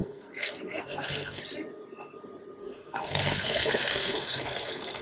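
Industrial sewing machine stitching a seam in two runs: a short one about half a second in, then a longer, louder one from about three seconds in, over a steady low motor hum.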